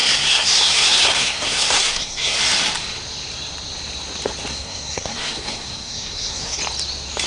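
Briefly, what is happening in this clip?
Rural outdoor ambience: insects buzzing steadily at a high pitch.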